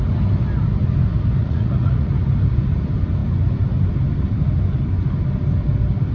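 Steady low rumble of cabin noise inside an Embraer 175 airliner on approach, from airflow and its two wing-mounted CF34 turbofans, with a faint steady whine above it.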